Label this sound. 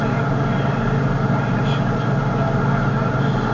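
car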